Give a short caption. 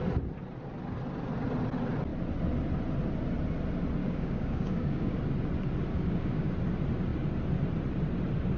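Steady engine and road noise inside a bus's passenger cabin.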